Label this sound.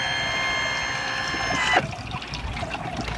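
power tilt motor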